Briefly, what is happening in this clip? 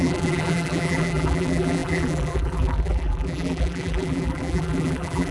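Can-Am Maverick X3's turbocharged three-cylinder engine running as the UTV drives into a river, with water spraying and splashing against the body and windshield.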